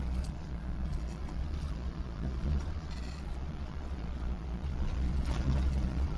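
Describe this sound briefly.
Cabin noise inside a Mahindra Thar driving over a rough, rocky mountain road: a steady low rumble of engine and tyres on broken gravel.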